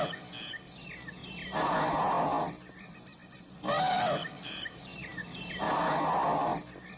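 African elephant calls in a repeating sequence: a short call that bends in pitch, a few faint high squeaks, then a harsher, noisier call about a second long. The same sequence comes round again about four seconds later.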